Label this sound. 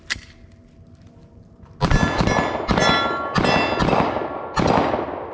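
pistol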